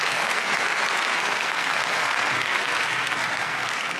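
Large audience applauding, a dense, even clapping that tapers off slightly near the end.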